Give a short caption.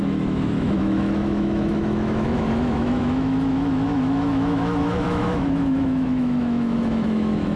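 Open-wheel modified race car's V8 engine heard from inside the cockpit while lapping a short oval.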